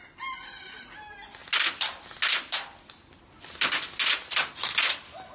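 BB gun (airsoft) shots: about ten sharp pops in two quick, irregular bursts, the first about one and a half seconds in, the second near the end.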